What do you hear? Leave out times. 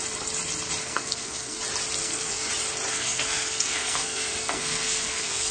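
Ground masala paste and chilli powder sizzling steadily in hot oil in a kadhai while being stirred with a spatula.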